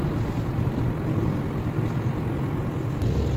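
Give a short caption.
Steady low rumble of a car driving on a wet road, heard from inside the cabin: tyre and road noise, with a few faint ticks.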